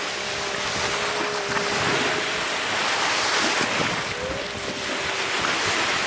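Surf breaking and washing over a shallow rocky shoreline, with water sloshing around wading legs and wind buffeting the microphone.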